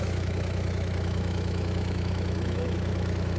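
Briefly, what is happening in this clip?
Tractor engine idling steadily, with a low, even hum.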